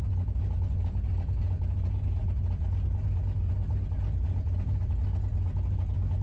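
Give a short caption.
1963 Chevrolet Impala drag car's engine idling loudly, heard from inside the cabin.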